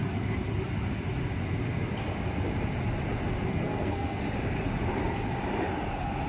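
Adelaide Metro 4000 class electric train running through the station: a steady rumble of wheels on rail that slowly grows louder, with a steady whine coming in about halfway through.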